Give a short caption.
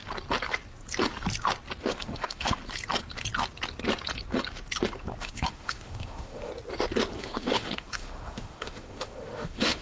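Close-miked chewing of crunchy jellyfish.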